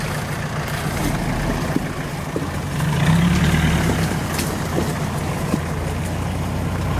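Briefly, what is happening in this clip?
Off-road 4x4 engines running at low speed as the vehicles crawl over cut branches.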